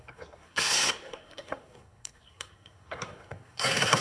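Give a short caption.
A cordless power tool running in four short bursts, each winding down after the trigger is let go, with small tool clicks in between, as the alternator's mounting bolts are run in.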